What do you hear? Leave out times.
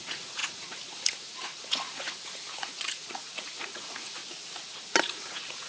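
Several people chewing and crunching steamed skate, with frequent short, sharp clicks.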